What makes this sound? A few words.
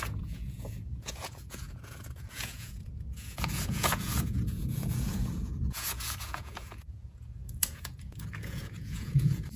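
paper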